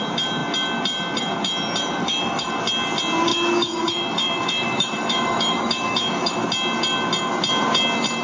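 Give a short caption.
LEGO cargo train rolling by on plastic track.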